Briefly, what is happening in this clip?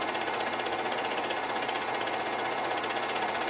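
Film projector running steadily: a continuous mechanical clatter of the film-advance mechanism with a motor hum.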